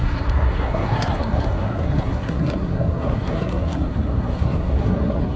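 Wind rumbling on the microphone with light water splashes from kayak paddling.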